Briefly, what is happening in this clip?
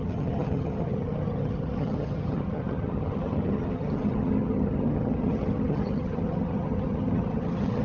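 Iveco Cursor 8 six-cylinder diesel engine and ZF automatic gearbox of a Heuliez GX 317 city bus, heard from inside the passenger cabin while the bus is under way at speed.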